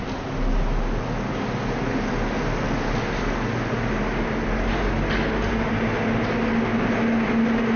Tunnel cyclable, Duingt, France - Dans le tunnel
A l'intérieur du tunnel de la piste cyclable du lac d'Annecy à Duingt, à l'écoute des pneus, diversité des cyclistes de passage, un mono roue électrique....réverbération de ce tunnel courbe, vestige de l'ancienne ligne de chemin de fer Annecy Ugine de la compagnie PLM.
France métropolitaine, France, August 2022